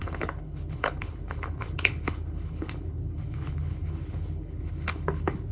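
Paper flour bag crinkling and rustling as flour is poured from it into a bowl, in scattered short rustles that are busiest at the start and about one and a half seconds in, with a few more near the end.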